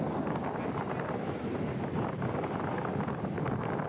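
Steady wind noise buffeting the microphone, with waves washing against the rocks.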